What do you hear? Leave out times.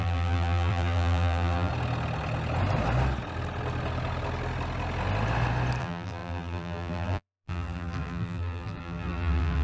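1997 Ford F250's 7.3-litre turbo diesel V8 idling steadily.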